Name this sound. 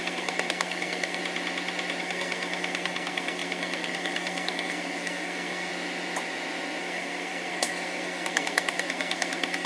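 laser welder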